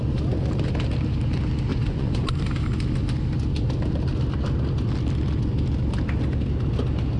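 Fishing boat's engine running with a steady low rumble under the rush of sea and wind, with frequent sharp taps and knocks.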